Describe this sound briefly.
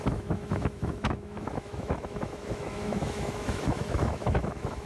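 Heavy wind buffeting a phone microphone on a moving motorboat, with a faint steady engine hum beneath the gusts.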